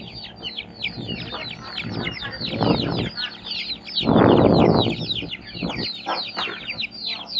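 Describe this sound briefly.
Dense, rapid high chirping of many birds, each chirp falling in pitch, over a steady low hum.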